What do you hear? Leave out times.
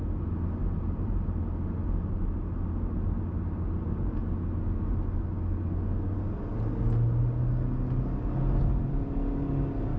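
Cabin noise of a 2016 Honda Civic at road speed: a steady low engine-and-road drone with tyre hiss.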